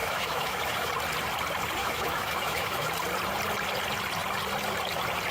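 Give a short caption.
Small shallow creek trickling and babbling over a low riffle of stones, a steady flow with small splashes scattered through it.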